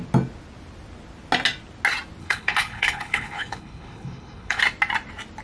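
A metal fork clicking and scraping against the inside of an opened sardine tin as oily sardines are lifted out, in four short bursts of sharp clinks.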